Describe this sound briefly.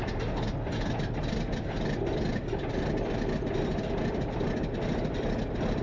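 Heavy diesel engine running steadily.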